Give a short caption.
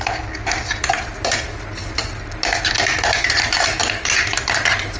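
Metal spoon scraping and knocking against a stainless-steel mixer-grinder jar and mixing bowl as thick paste is scraped out: long runs of rapid scraping clicks with a few sharper single knocks.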